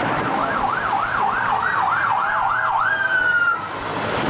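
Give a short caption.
A vehicle siren: a short steady tone.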